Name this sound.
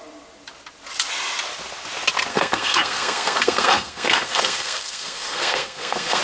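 blanket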